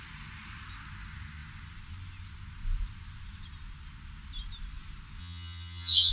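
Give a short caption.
Small songbirds calling with scattered short, high chirps.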